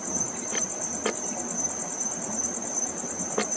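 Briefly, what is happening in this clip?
Crickets trilling in a steady, continuous high-pitched chorus.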